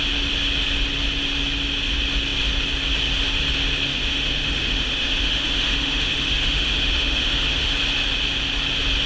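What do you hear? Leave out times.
Sport motorcycle cruising at steady highway speed, its engine holding one even note under heavy wind noise on the microphone.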